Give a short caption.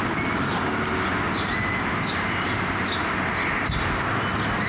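Rainbow lorikeets calling in a palm tree.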